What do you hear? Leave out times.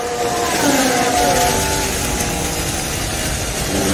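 Formula 1 cars' turbocharged V6 hybrid engines running at racing speed, their pitch rising with the revs and sweeping down as cars pass, several times over.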